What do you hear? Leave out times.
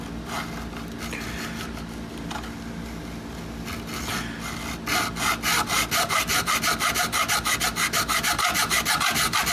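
Thin hand file stroking quickly back and forth across an antique bit key held in a vise, cutting the slot in the bit so the key clears the lock's lever. The filing comes in two runs of fast, even strokes.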